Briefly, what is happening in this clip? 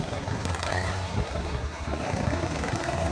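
IAME X30 125cc two-stroke kart engine running at idle, a steady low rumble with the kart standing still.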